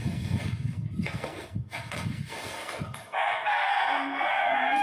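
A rooster crows once, starting about three seconds in and lasting about two seconds, a loud, strained call that rises slightly at its end. Before it there are low rustles and knocks.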